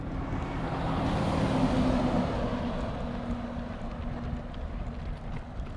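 A vehicle passing on the road alongside: its tyre and engine noise swells to a peak about two seconds in, then fades. Under it is a steady low rumble of stroller wheels rolling over the dirt shoulder, with wind on the microphone.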